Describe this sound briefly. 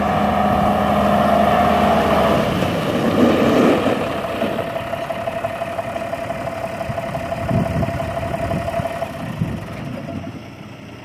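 1998 John Deere 7405 farm tractor's diesel engine running as it drives away, with a steady whine over the engine note.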